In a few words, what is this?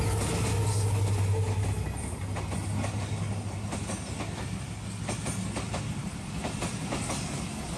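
train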